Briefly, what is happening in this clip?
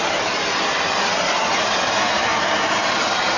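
Handheld gas torch burning with a steady, loud hiss as its flame heats a copper pipe fitting for soldering.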